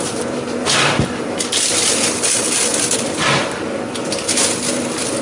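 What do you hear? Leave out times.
Hands shifting raw duck legs in a stainless-steel tray and scattering coarse salt over them: irregular wet squishing of meat and crunching, scraping salt grains against the meat and the steel.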